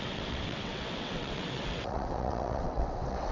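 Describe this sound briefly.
Sea surf washing over and breaking against rocks, with wind buffeting the microphone.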